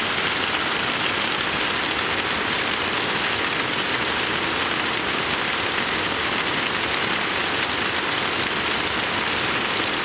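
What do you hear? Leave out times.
Heavy rain falling steadily on the broad leaves of Musa basjoo banana plants and the grass, with water pouring off a roof edge.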